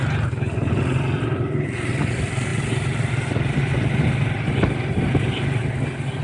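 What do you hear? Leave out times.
Small Honda underbone motorcycles with single-cylinder four-stroke engines running along the road, their engines droning steadily.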